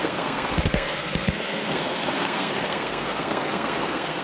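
Heavy rain falling steadily on a tent, an even hiss without let-up. A few sharp clicks come in two quick groups about a second in.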